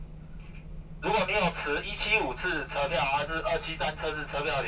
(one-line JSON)
{"title": "Ji'an Township, Hualien County - After the accident", "date": "2014-01-18 13:30:00", "description": "Interior of the case, The dialogue between the passenger, Train message broadcasting, This recording is only part of the interceptionTrain Parking, Binaural recordings, Zoom H4n+ Soundman OKM II", "latitude": "23.94", "longitude": "121.54", "timezone": "Asia/Taipei"}